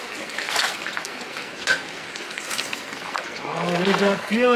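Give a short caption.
Creek water splashing and sloshing in two surges as someone wades and works in the shallows.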